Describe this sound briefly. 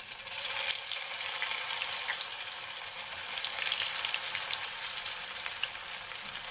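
Potato fingers coated in Maggi noodles deep-frying in hot oil in a kadai, with a steady sizzle and crackle.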